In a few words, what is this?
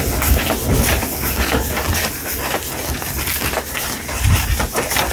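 footsteps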